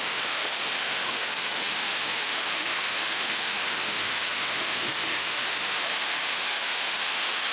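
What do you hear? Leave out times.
Heavy hailstorm: hailstones and rain falling thickly in a dense, steady hiss that does not let up.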